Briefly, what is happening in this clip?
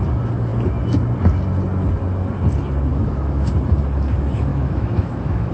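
Car moving slowly, a steady low engine and road rumble heard from inside the car, with scattered faint ticks and clicks over it.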